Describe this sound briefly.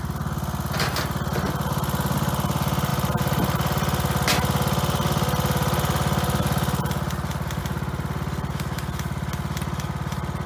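A small engine running steadily.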